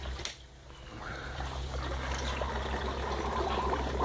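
A single sharp click of the switch on a weatherproof outdoor mains socket being switched off, about half a second in. Water trickles steadily in the hydroponic grow table throughout.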